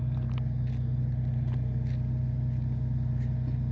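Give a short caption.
An engine running steadily at an even idle-like hum.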